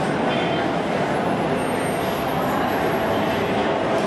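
Steady crowd babble: many overlapping voices with no single voice standing out, mixed with background noise.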